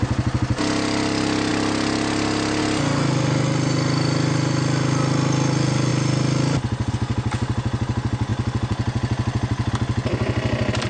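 Quad bike engine idling with a fast, even putter, then revving up and running steadily at higher speed for about six seconds, rising a step about two and a half seconds in, before dropping back to idle.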